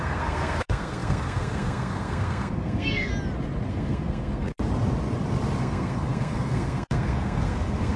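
Steady road rumble from inside a moving car, with one short, high-pitched cat meow about three seconds in. The sound cuts out for an instant three times.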